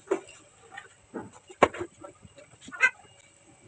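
Whole spices crackling faintly in hot oil in a steel pot: a handful of small, scattered pops, the first stage of a tempering before the other ingredients go in.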